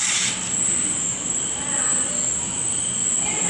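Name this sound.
ruler and paper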